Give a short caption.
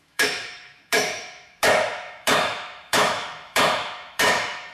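Hammer blows on a fork-type ball joint splitter wedged between a Ford Fiesta's lower ball joint and hub, metal on metal, each blow ringing briefly. One sharp blow.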